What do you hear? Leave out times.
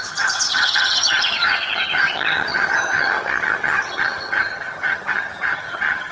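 Turkeys gobbling over and over, fast rattling calls from several birds overlapping.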